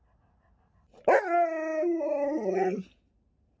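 A husky-malamute gives one 'talking' howl lasting nearly two seconds. It starts sharply about a second in, holds a steady pitch, then drops lower just before it ends.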